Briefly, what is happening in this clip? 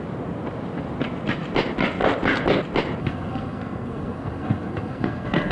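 Running footsteps.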